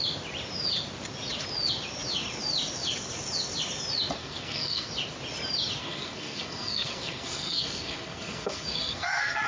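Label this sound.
rooster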